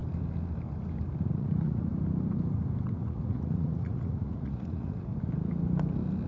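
Cats chewing and licking wet food from plastic trays, heard as faint scattered clicks with one sharper click about five and a half seconds in, over a steady low rumble.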